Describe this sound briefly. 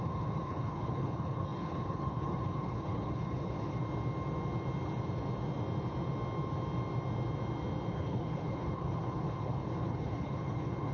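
Boeing 737 MAX 8's CFM LEAP-1B turbofan engines running steadily in the climb after takeoff, heard inside the cabin: a steady engine rumble with one high, steady whining tone above it.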